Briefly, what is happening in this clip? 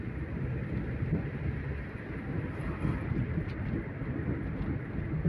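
Car driving, heard from inside the cabin: a steady engine hum and road rumble, with a few short knocks.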